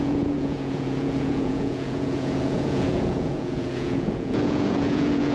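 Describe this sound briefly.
Sea-Doo GTX 170 personal watercraft's three-cylinder four-stroke engine running steadily at cruising speed, with wind on the microphone.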